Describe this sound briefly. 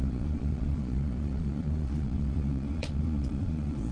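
Steady low cabin rumble of an Airbus A380 in descent, heard inside the cabin.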